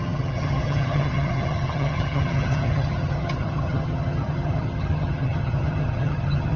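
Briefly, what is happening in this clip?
1952 Ford Crestline's engine idling steadily with a low exhaust rumble.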